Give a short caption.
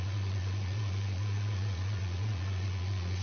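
Beko ECOWMB81445LW washing machine's drain pump humming steadily as it pumps the wash water out: one constant low hum, unchanging in level.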